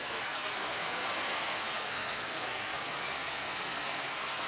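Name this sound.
ocean waves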